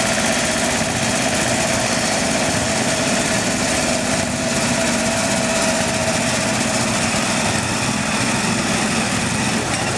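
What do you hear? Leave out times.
Small garden tractor engine running steadily.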